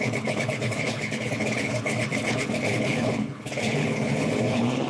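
Car engine running loud, with a rapid pulsing beat and a short dip in level about three and a half seconds in.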